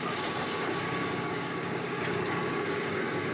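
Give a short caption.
Ground tomato and onions sizzling in hot oil in a stainless steel kadai, with a wooden spatula stirring and knocking against the pan a few times.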